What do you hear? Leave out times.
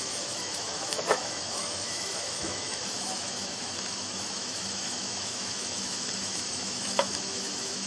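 Enoki mushrooms, snow peas and a chili pepper sizzling on an open electric contact grill, a steady hiss.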